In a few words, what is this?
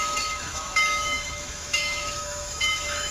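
railroad bell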